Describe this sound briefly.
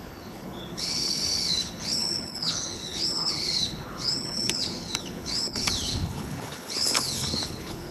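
A bird calling.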